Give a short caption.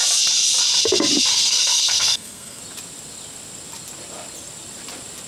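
Water rushing and splashing as freshwater mussels are rinsed in a clay pot, loudest in two stretches, with a steady hiss in between.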